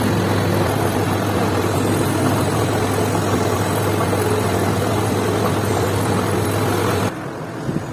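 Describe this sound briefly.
Metal lathe running steadily with its motor hum, while emery cloth is held against the spinning metal workpiece to polish it, a scraping hiss.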